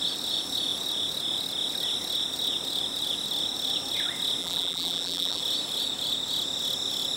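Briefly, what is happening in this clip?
Insects trilling: a steady, rapidly pulsing high chirr that carries on unbroken.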